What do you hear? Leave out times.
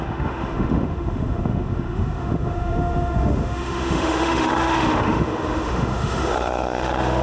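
Electric motor and main rotor of a SAB Goblin 770 RC helicopter in flight: a steady whine with blade swish.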